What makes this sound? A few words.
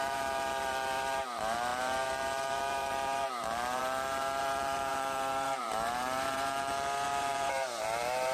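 chainsaw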